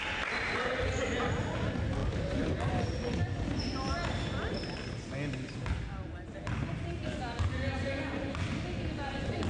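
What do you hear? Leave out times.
A basketball being dribbled on a hardwood gym floor, with sneakers squeaking in many short high chirps as players run and cut, over a steady hubbub of voices in the gym.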